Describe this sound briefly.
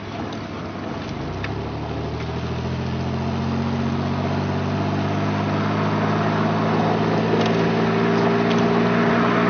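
Pontiac Grand Am's 3.4-litre V6 heard through its stock exhaust (stock muffler, resonator and high-mileage catalytic converter) from the rear bumper while driving. The engine note climbs in pitch as the car accelerates, drops back sharply a few times and climbs again.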